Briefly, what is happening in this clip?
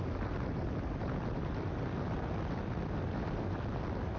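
Yamaha X-MAX 250 scooter's single-cylinder four-stroke engine running at a steady high cruising speed, under a loud, continuous rush of wind over the microphone, in a road tunnel. The sound stays steady throughout, with no shifts or revving.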